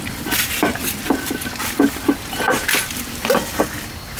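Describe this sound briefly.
Stainless steel tumblers and their plastic lids being handled on a wooden table: a lid pressed onto a cup and another lifted off, with a string of light knocks and clinks.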